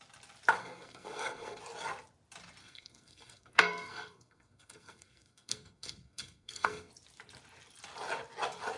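Wooden spoon stirring and scraping a mixture of ground meat, corn and black beans around a cast-iron skillet, with a faint sizzle of the food cooking. Two sharper knocks stand out, about a half and three and a half seconds in.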